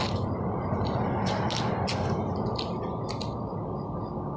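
Small birds chirping in short, high, falling notes, several a second, over a steady low rushing noise.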